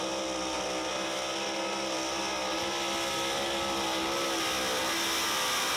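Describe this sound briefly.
Super modified pulling truck's supercharged engine at full throttle under load.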